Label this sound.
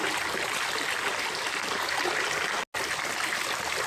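stream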